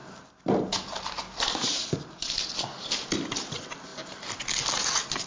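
Trading-card box being opened and handled by hand: rustling, crinkling card and packaging with small clicks and taps, starting about half a second in.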